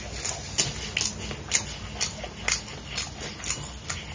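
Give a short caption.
Close-miked chewing and mouth sounds of someone eating fried rice by hand: irregular short wet clicks and smacks, over a low steady hum.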